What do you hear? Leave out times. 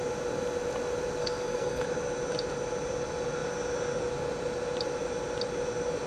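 Steady electrical hum over room noise, with a few faint short clicks from the keypad buttons of an Agilent 33250 function generator being pressed to enter an amplitude.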